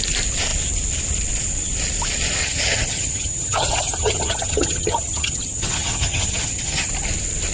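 Outdoor ambience dominated by a steady, high-pitched drone of insects. A few faint short sounds with falling pitch come about four to five seconds in.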